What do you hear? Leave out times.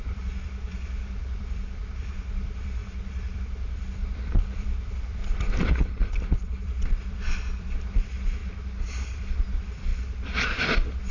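Steady low wind rumble buffeting a runner's body-worn action-camera microphone during a run across open grass.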